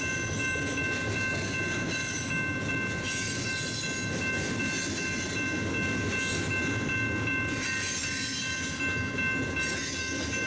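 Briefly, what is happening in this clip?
Freight train of covered hopper cars passing a grade crossing close by: steady rolling noise of the cars' wheels on the rails, with irregular clacks over the joints and a steady high-pitched whine over it.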